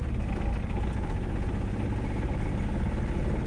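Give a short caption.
Motorcycle engine running at a steady cruising speed, with wind and road noise.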